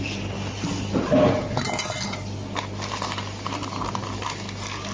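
Kitchenware clinking and knocking as an enamel pot and metal utensils are handled, with one louder knock just over a second in and lighter clicks after, over a steady low hum.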